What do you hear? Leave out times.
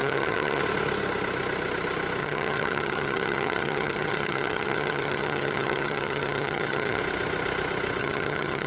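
Yanmar compact tractor's diesel engine running steadily, its pitch shifting slightly as the front-loader grapple carries and sets down a saw log.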